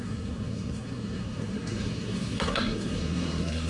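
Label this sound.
engine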